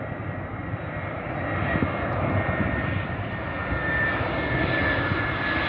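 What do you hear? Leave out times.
Airbus A320 jet airliner on approach with its landing gear down, its engine noise growing steadily louder as it comes overhead.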